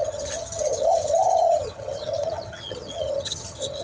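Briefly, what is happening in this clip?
Many caged spotted doves cooing at once in overlapping calls.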